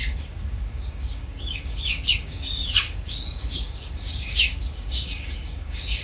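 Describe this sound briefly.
Small birds chirping, many short high calls in quick succession.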